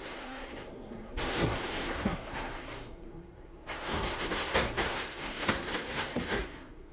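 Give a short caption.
Fabric cat play tunnel rustling as Bengal kittens climb on it and scramble inside it, in three long bursts with short pauses between.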